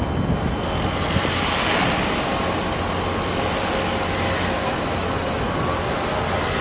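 Wind on the microphone with a steady low hum underneath.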